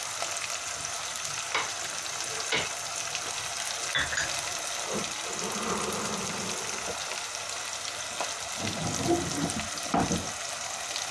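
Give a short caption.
Onions, tomatoes and spices sizzling in a nonstick wok over a gas flame, stirred and scraped with a spatula.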